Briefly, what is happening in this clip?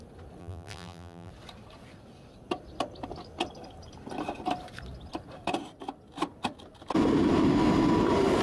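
Scattered light clicks and clinks of hands working at the firebox of a miniature steam locomotive as the fire is lit.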